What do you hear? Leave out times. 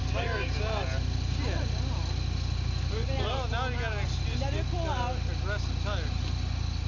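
Hummer's engine idling steadily, a low rumble beneath the overlapping voices of several people talking around it.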